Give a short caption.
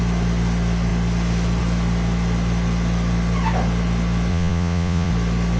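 Room tone: a steady low electrical hum in an empty room.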